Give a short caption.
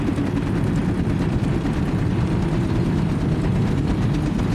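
Steam engine of a road steam locomotive on a rubber-tyred truck chassis running, its exhaust chuffing in rapid beats that grow a little louder.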